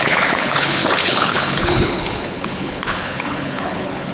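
Audience applause fading out over the first couple of seconds, leaving a few scattered claps, with a low steady hum underneath.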